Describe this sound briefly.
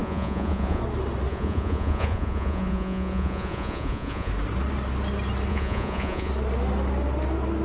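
Doosan wheeled excavator's diesel engine running under load while it digs and swings, its pitch rising and falling as the hydraulics work. A few sharp knocks.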